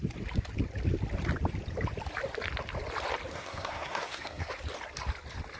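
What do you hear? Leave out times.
Wind buffeting the microphone over lapping lake water.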